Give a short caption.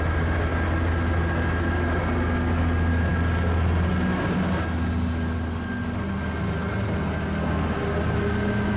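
Freight train passing behind a Class 66 diesel locomotive.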